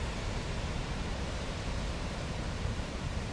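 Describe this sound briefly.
Steady rushing noise of breaking ocean surf mixed with wind, heaviest in the low rumble and without a break.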